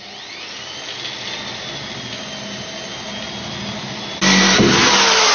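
Corded electric drill starting with a rising whine and running steadily, then becoming much louder and grinding about four and a half seconds in as the bit bores into the brick/plaster wall, its motor pitch slowly falling under the load.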